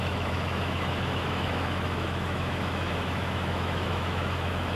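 Small fishing boat's diesel engine running steadily as it motors past, a deep constant hum with a wash of broad noise over it.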